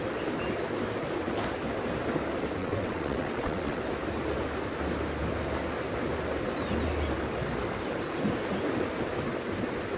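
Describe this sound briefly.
River water rushing steadily over stones.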